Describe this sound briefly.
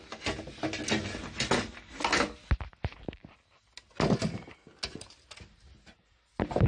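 Handling noise: irregular knocks, clunks and scrapes of a lithium battery module and its wiring being picked up and moved about.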